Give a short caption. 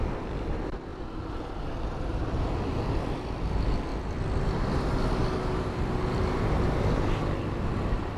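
Busy city street traffic: the steady rumble of cars, buses and trucks running and passing close by.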